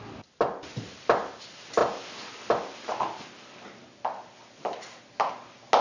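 Someone knocking on a wooden front door: about nine sharp knocks in loose runs, each roughly two-thirds of a second apart.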